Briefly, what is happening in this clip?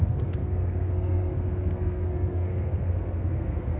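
Large container ship's engines and machinery giving a steady deep rumble as the ship passes close by, with a faint hum of steady tones above it.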